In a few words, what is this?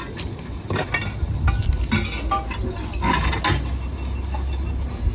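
steam locomotive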